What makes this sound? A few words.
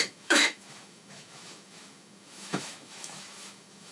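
beatboxing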